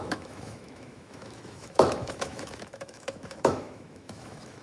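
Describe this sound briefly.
Sharp knocks and clacks of PVC tubing being handled and worked by hand, five strong ones at fairly even spacing with small clicks between.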